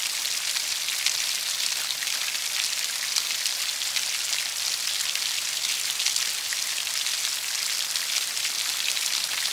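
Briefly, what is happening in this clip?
Steady rain falling: an even, dense hiss of many drops, with now and then a single sharper drop tick standing out.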